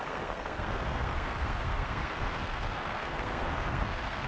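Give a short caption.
Heavy rain falling steadily on flooded rice paddies, grass and river water, a constant hiss.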